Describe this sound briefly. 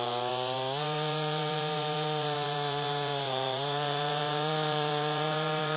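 Mildly ported Homelite Super XL Auto two-stroke chainsaw with a bow bar cutting through a log under load, its pitch dipping now and then as the bar bites.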